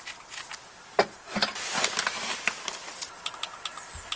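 Handling noises in a small room: scattered clicks and light knocks, with a sharper knock about a second in and a brief rustle around two seconds in.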